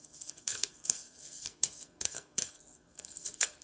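Oracle cards being shuffled by hand: a run of short, crisp card strokes, about three or four a second, unevenly spaced.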